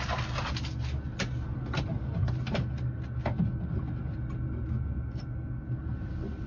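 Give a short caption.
Frosted window cling film being handled and pressed onto a small sliding window: scattered clicks and taps.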